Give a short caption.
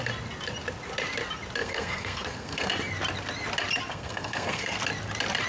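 Mechanical hoof clopper on a pedalled horse bike, clacking fast and unevenly like hoofbeats as the bike rolls.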